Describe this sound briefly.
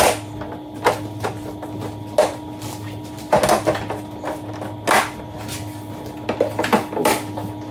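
Plastic outer bezel of a Samsung UN40EH5000 LED TV being pressed on, its clips snapping into place: a run of sharp, irregular clicks and snaps in small clusters over a faint steady hum.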